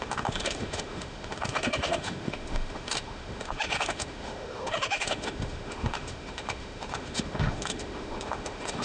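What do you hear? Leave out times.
Hex driver turning the small beadlock-ring screws of a 1.9-inch steel beadlock wheel by hand.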